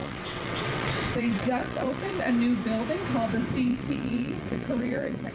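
A person talking indistinctly, the voice continuing throughout, over a steady background noise.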